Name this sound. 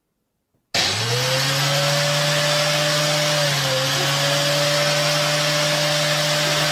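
electric motor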